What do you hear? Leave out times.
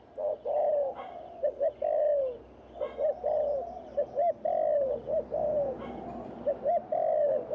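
Spotted dove cooing continuously in repeated phrases. Each phrase has quick short notes and longer falling coos, with hardly a pause between phrases.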